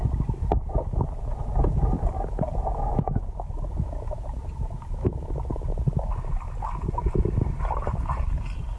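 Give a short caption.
Underwater noise from a submerged camera in a river: a muffled low rumble of water moving around the camera, with a dense run of small crackles and knocks.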